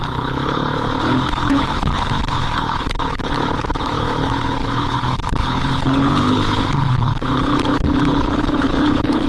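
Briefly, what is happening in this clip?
Motorcycle engine running under way, its pitch shifting up and down with throttle and speed, under loud steady wind rush on the camera microphone while riding in the rain.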